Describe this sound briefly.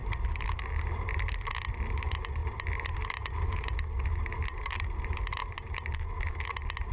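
A vehicle being ridden, heard from on board.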